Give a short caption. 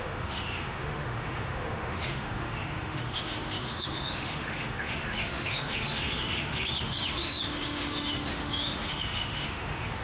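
Birds chirping in repeated bouts of quick, high chirp series over steady background noise.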